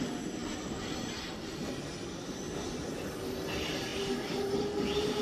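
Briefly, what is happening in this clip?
ICF-built electric multiple unit local train rolling past, its wheels squealing in a steady tone over the rumble of the coaches.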